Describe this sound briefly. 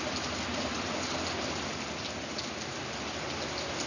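Steady rain falling, with many close drops ticking against nearby surfaces.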